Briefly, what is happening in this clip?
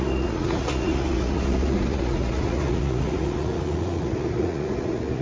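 Steady roar of a restaurant gas wok burner heating an empty wok.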